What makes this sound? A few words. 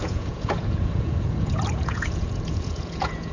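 birds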